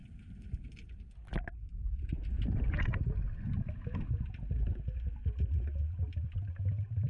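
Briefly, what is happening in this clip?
Underwater water noise as a freediver descends.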